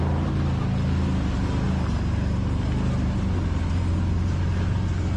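Side-by-side UTV engine running steadily while driving a muddy, rocky trail, with tyre and chassis noise over it; the engine note shifts slightly about two and again about three seconds in.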